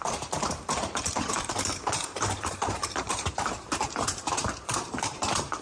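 Horses' hooves clip-clopping at a walk on hexagonal concrete paving stones, an irregular run of sharp knocks.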